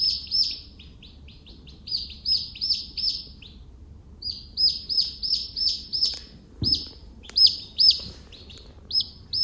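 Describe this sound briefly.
Chicks peeping.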